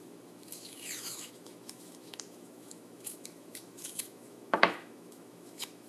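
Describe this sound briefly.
Small handling sounds of masking tape being pulled, torn and pressed around a coil of thin coated magnet wire.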